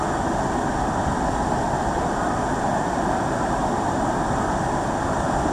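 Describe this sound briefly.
Steady rush of a waterfall, water pouring over rocks and churning in the pool below.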